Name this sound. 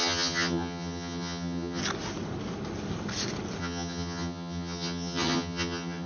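card pack wrapper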